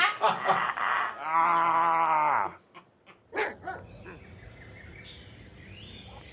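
People laughing in short bursts, then one drawn-out vocal cry about a second long that falls in pitch at its end. After a brief silence and a click, only a faint steady background hiss remains.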